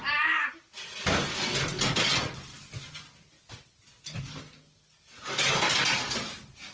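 A rusty steel truck grille clattering and scraping against the panelled wall of a lorry's box body as it is lifted and shifted into place. There is a sharp knock at the start and two longer stretches of scraping.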